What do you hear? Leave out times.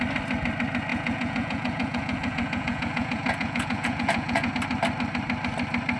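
Single-cylinder diesel engine of a two-wheel walking tractor running steadily with a fast, even beat.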